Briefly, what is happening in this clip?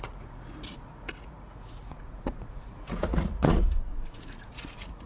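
Packaging of a new GFCI receptacle being opened and the receptacle handled and lifted out: crackling plastic, scattered clicks and rustles.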